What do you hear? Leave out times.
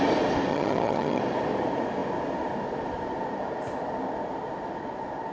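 Freight train rolling away down the line after its last wagons have passed, a steady rumble and rail hiss that fades as it recedes.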